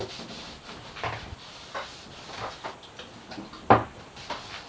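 Light knocks and handling noises of hands working around a wooden cabinet frame and a finish tin, with one sharp knock about four seconds in.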